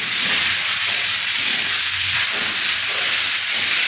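Hand sanding of dried wall putty: a sanding block with abrasive paper rubbed back and forth over the plastered wall. It makes a dry, rasping hiss in quick, even strokes, about two a second.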